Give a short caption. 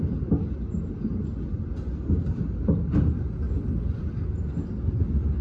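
Seoul Metro Line 4 subway train running over a steel truss bridge, heard from inside the carriage: a steady low rumble of wheels on rail with several sharp clicks.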